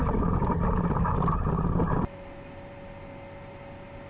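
Field cultivator pulled through corn-stalk residue, heard up close at the implement: a loud, rough rush of shanks and sweeps working the soil. A little over two seconds in it cuts off suddenly, replaced by the much quieter steady hum of the tractor cab with one steady tone.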